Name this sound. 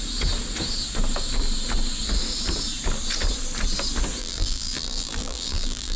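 footsteps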